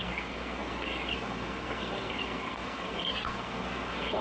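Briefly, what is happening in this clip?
Small birds twittering: many short quick chirps over a steady background hiss.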